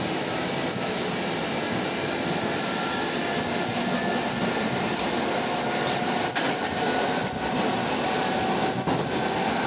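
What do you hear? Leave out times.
Running noise of a Russian electric commuter train (elektrichka) heard from inside the carriage: a loud, steady rumble of wheels on rails with faint thin whining tones over it and a few short clicks.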